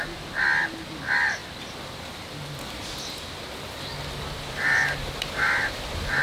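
Crow cawing in two runs of three caws each, one at the start and another about four and a half seconds in.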